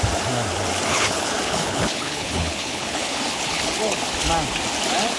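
Fast ebb-tide current rushing steadily through a narrow mangrove creek, a continuous churning water noise. It is the strong outflow of a new-moon spring-tide ebb.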